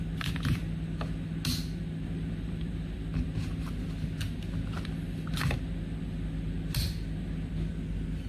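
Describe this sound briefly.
Handling noise on a machined-metal airgun: scattered sharp clicks and knocks as a small adjuster wheel and a numbered dial on the action are turned and parts are worked, over a steady low hum.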